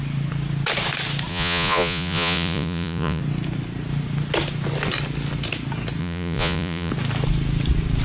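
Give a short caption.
Steel harvesting chisel (dodos) on a long pole jabbing and chopping into the frond bases of a low oil palm: irregular sharp strikes.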